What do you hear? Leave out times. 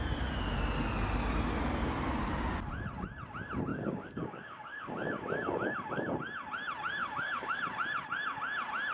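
UK ambulance sirens.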